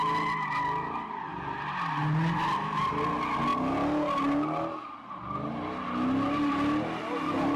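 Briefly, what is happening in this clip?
A Chrysler 300 with a 6.4-litre Hemi V8 doing doughnuts: a continuous, wavering tyre squeal over the engine revving up and down in repeated surges as the spinning rear tyres burn and smoke.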